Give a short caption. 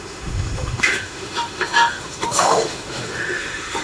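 A metal spoon scraping and clinking against a metal cooking pot as chicken is stirred in its spiced marinade, with irregular strokes over a steady sizzle of frying.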